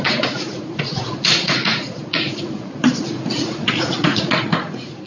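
Chalk writing on a blackboard: a quick run of short scratches and taps as letters are written, stopping near the end, over a faint steady low hum.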